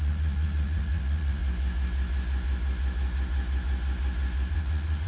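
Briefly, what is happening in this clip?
Maserati Levante 3.0 V6 turbodiesel idling in sport mode with a deep, steady drone boosted by a Kufatec Sound Booster active sound module.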